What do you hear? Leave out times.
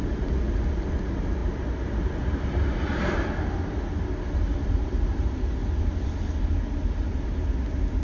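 Road noise of a car cruising at highway speed: a steady low rumble of tyres and wind heard from inside the car.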